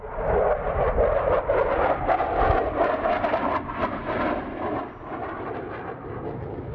Sound effects > Vehicles
Jet Flyby 02
aircraft, airplane, flyby, flying, jet